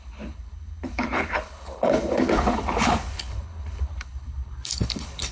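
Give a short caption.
Close handling noises at a desk.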